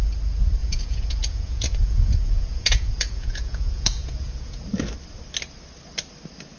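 Light metallic clicks and clinks of hand tools, a dozen or so at irregular intervals, over a low rumble that dies away about halfway through, with a steady thin high whine throughout.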